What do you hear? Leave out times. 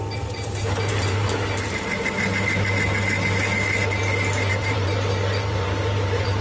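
Metal lathe turning a cast disc-harrow hub: a steady motor hum with the tool cutting the metal.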